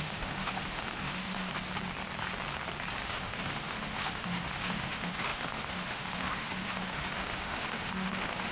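Light drizzle falling: a steady soft patter of rain with scattered individual drops ticking.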